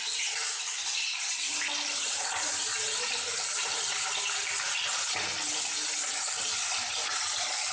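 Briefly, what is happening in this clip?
Whole tilapia shallow-frying in hot mustard oil in a kadai: a steady sizzling hiss with many small crackles.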